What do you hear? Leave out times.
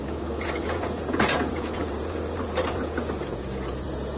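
Kobelco SK210LC hydraulic excavator's diesel engine running steadily under digging load, with several sharp knocks and clanks of the bucket against earth and stones at intervals.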